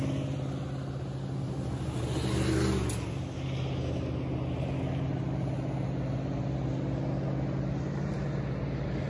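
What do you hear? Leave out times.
Vehicle engines running steadily on a dirt track.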